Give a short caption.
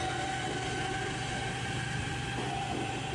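Passenger coaches rolling in and stopping, with a drawn-out squeal from the wheels and brakes that slides slowly lower in pitch as the train slows, over a steady low hum.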